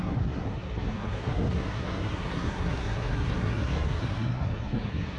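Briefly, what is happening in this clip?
Wind buffeting an action camera's microphone as a bicycle rides along the beach, over the rush of surf breaking alongside. The noise is loud and steady, heaviest in the low end, with irregular gusts.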